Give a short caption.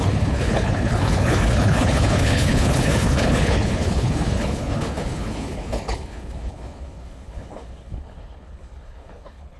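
Passenger train coaches running past close by on a steel truss railway bridge.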